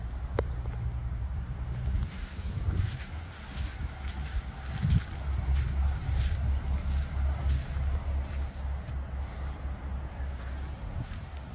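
Wind buffeting the phone's microphone in a steady low rumble, with footsteps on dirt and gravel. A car's door-open chime cuts off at the very start.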